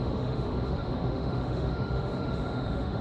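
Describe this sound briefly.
Indoor skydiving wind tunnel running, its fans driving a steady rush of air with a high, steady whine and a low hum over it.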